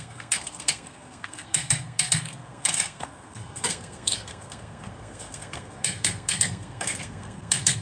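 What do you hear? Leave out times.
Torque wrench tightening a car's wheel nuts.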